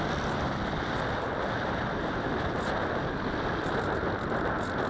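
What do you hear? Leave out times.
Brushless electric motor of a Dynam Hawk Sky RC plane whining.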